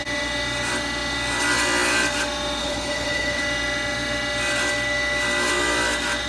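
Flywheel grinder's vitrified stone wheel grinding a hardened clutch floater plate: a steady motor whine under a rasping grind that swells and fades twice.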